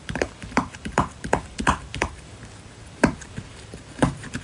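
Rainbow-shaped silicone Pop-It fidget toy having its bubbles pushed through one after another by fingers: a string of sharp pops, about two to three a second, with a break of about a second midway.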